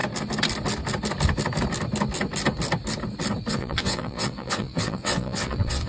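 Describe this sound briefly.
Hand ratchet wrench clicking as nuts are run down and tightened.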